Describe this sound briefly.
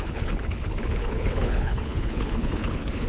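Mountain bike descending a packed-dirt flow trail at speed: continuous loud rumble of knobby tyres on dirt and rattle of the bike, with heavy wind noise on the microphone.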